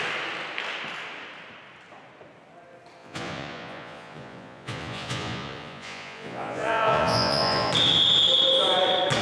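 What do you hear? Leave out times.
A basketball bouncing a few times on a hardwood gym floor, each bounce ringing in the big hall.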